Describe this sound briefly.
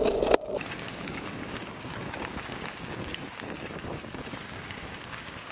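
Steady riding noise from a camera on a moving mountain bike: loud rushing from tyres and wind with a strong hum.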